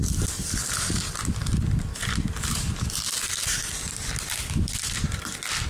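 Clear plastic protective sleeve crinkling and rustling as it is pulled off a tablet, with irregular crackles, a denser rustle about three seconds in, and soft knocks of the tablet being handled on the table.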